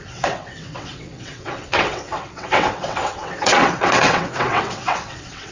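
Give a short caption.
A cat rummaging at a plastic packet of fish-food pellets: irregular short crinkles and scrapes, faint overall.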